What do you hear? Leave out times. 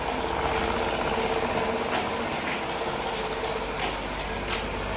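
A motor running with a steady hum, with a few faint clicks.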